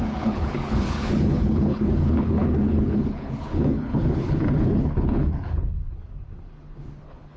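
Heavy rumbling and knocking of a Broyhill wooden hall table being handled and carried into a box truck. It dies down over the last couple of seconds.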